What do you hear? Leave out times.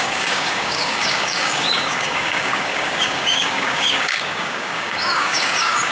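Wild birds calling: repeated short chirps and quick series of notes.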